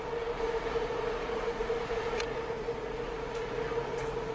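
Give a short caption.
A steady mechanical hum carrying a held mid-pitched tone, dipping a little early on and swelling slowly after.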